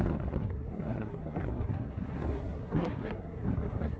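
Wind buffeting the microphone outdoors: a loud, gusty low rumble.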